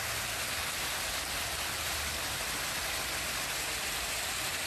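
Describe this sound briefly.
A small cascade falling over rocks into a shallow stream: a steady splashing of running water.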